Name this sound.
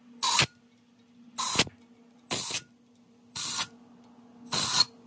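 air blow gun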